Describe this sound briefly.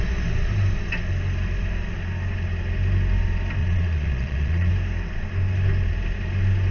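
A Mitsubishi MN Triton 4WD ute's engine running steadily at low speed under load as it crawls up a rock-step climb, a constant low rumble.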